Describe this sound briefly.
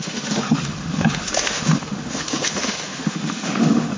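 A hooked wild brown trout splashing at the surface and being drawn into a landing net, with irregular splashes, knocks and handling rustle close on the chest-mounted camera and a few low rumbling stretches.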